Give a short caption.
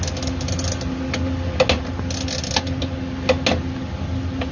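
Ratcheting box-end wrench clicking in short, irregular strokes as it slowly backs off the upper bolt of a 2011 Toyota RAV4's rear shock absorber, with little room to swing. A faint steady hum runs underneath.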